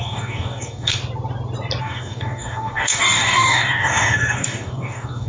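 Rooster crowing once, a call of about a second and a half starting a little after two and a half seconds in, right after a sharp click. A few other sharp clicks and a steady low hum run underneath.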